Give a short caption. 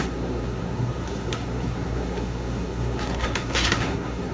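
Day-old cooked sticky rice being pulled apart by hand into small pieces in a woven bamboo basket: a few brief, soft rustles of fingers working the rice against the basket.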